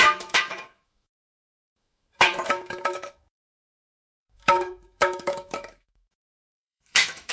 Wood Falling - 4 Drops
Me dropping a wooden batten on my driveway at various heights. I did it around 21:30 so there would be no traffic or bird noises etc. Nice clean sound.
If not, that's fine 😊
The more the merrier. Thanks